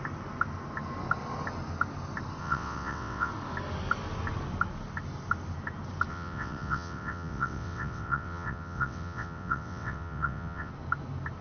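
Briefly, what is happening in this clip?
Steady road and engine noise inside a moving car.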